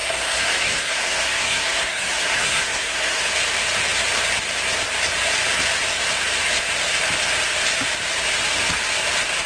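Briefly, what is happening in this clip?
Steady hiss of background noise.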